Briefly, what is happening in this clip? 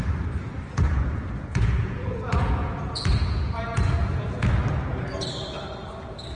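A basketball bouncing repeatedly on a hardwood gymnasium floor during play, with players' shouts and calls scattered through, in a large hall.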